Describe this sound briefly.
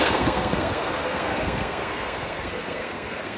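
Sea surf washing onto the beach.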